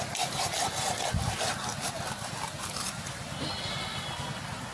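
A whole raw chicken being cut apart on a boti, an upright fixed blade: a quick run of sharp cracks and snaps from joints and skin giving way in the first two seconds, then only faint handling.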